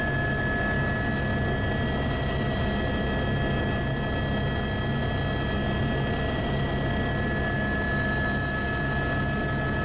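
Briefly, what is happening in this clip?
Helicopter in flight heard from inside the cabin: a loud, steady engine and rotor drone with several constant high whining tones over it.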